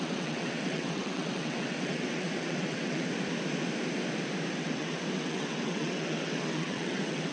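Steady rush of water pouring over a low mill dam.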